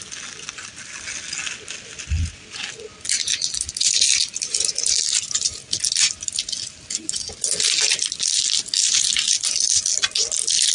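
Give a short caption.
Crinkly plastic lollipop wrapper being torn and peeled off a small hard-candy lollipop by hand.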